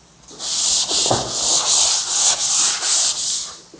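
A chalkboard eraser (duster) rubbed back and forth across a blackboard to wipe off chalk writing, in quick scrubbing strokes at about three a second that stop just before the end.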